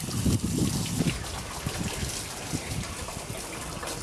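Water from a garden hose spraying and splashing onto a fiberglass boat deck, a steady hiss, with wind rumbling on the microphone for the first second or so.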